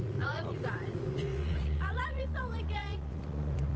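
A road vehicle's engine running close by in street traffic: a steady low hum that grows louder through the second half, with a woman's voice over it in short stretches.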